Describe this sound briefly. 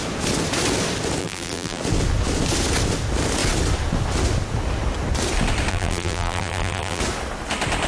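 Battle soundscape of sustained machine-gun and rifle fire from recordings of World War II weapons.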